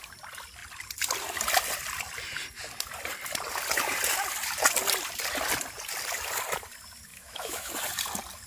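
Hands splashing and churning through shallow muddy floodwater while groping for fish: irregular splashes, with a quieter lull about three quarters of the way through.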